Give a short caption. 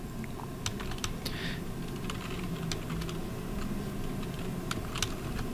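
Computer keyboard typing: sparse, irregular keystrokes with short pauses between them, over a faint steady hum.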